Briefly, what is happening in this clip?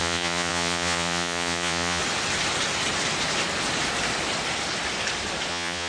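Rain falling steadily on a tiled patio and the lake surface, an even hiss with a few sharper drip ticks.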